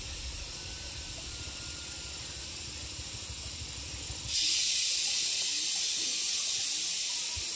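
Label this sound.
background hiss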